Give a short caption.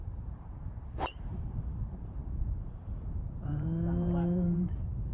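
A golf driver striking a ball off the tee.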